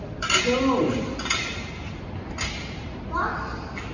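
Three sharp metallic clicks, about a second apart, as parts are handled at the side of a Field Marshall Series 1 tractor that is not yet running.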